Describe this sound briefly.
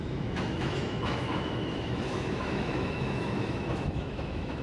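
New York City Subway train of the R142 family moving along the platform: a loud, steady rumble of steel wheels on rail.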